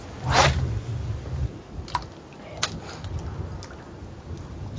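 A fishing cast: a quick swish as the rod whips forward and line zips off the reel about half a second in, followed by a few faint sharp clicks, over a low rumble.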